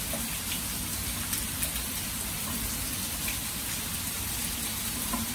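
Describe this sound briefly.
Rain falling steadily: an even hiss with scattered sharp drop ticks throughout.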